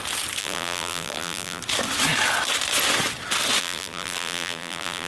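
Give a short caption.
Plastic and paper packaging crinkling and rustling as a winch shackle is unwrapped, with a few sharp clicks and knocks of handled parts.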